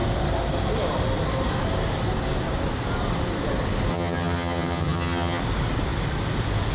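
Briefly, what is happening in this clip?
Steady city street noise: a continuous low traffic rumble.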